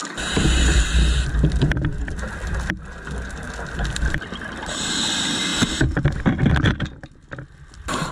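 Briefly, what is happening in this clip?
Underwater recording.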